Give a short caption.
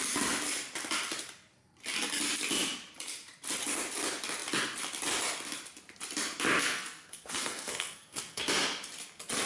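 Cowboy boots stamping on and grinding a pile of broken model train building pieces.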